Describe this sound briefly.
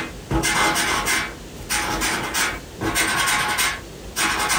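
Pastel pencil scratching faintly across textured pastel paper in a run of short, quick strokes with brief pauses between, laying in fur texture.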